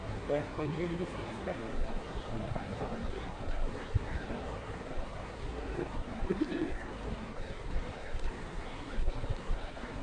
Aufnahme an der Donau; Abendstimmung
Regensburg, Germany, 1 June